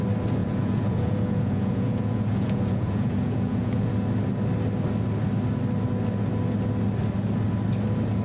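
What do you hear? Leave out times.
Cabin noise inside a Boeing 767-300 taxiing after landing: a steady low rumble from the engines at taxi power, with a steady hum.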